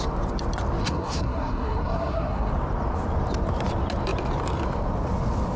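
Scattered sharp clicks and rustles as a landing net holding a small pike is handled, the sharpest about three and a half seconds in, over a steady low rumble.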